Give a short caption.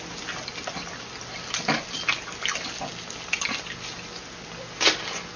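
Close-up eating sounds of fried chicken wings: wet chewing and lip smacks, with scattered crisp clicks and crackles as the wings are torn apart by hand and bitten.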